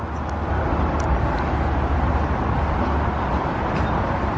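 Steady road traffic noise: an even, continuous low rumble.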